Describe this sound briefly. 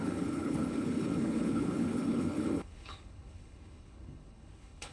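A steady low mechanical drone runs while a control arm bushing is pressed in.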